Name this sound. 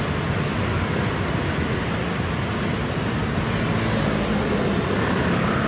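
motor scooters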